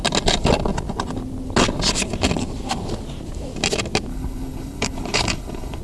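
White plastic DVD keep case being handled and opened: a series of clicks and scrapes, with one sharp snap about one and a half seconds in, the loudest sound.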